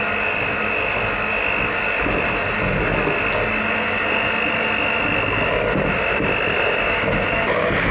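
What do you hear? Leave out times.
Electric hand mixer running steadily with a high whine, its beaters whisking eggs into creamed butter and sugar in a stainless steel bowl.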